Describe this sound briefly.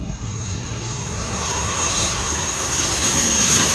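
A twin-turboprop airliner, an ATR 72, passes low overhead on landing approach.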